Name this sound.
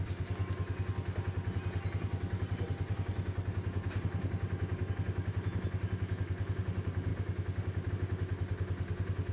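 engine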